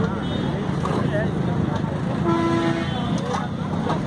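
Street noise with people's voices over traffic, and a vehicle horn sounding once, about half a second long, just past the middle.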